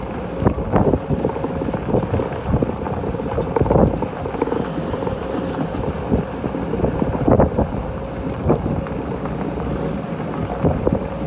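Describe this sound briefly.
Wind buffeting the microphone, with irregular knocks and a steady hum underneath.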